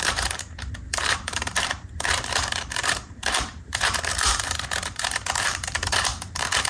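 3x3 Rubik's Cube being turned by hand, its plastic layers clicking and clacking as they rotate in a run of quick repeated moves, with one sharper click a little past halfway.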